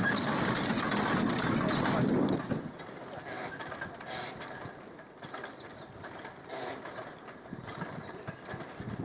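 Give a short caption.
Replica early steam locomotive running with its passenger carriage, a dense clattering mechanical noise.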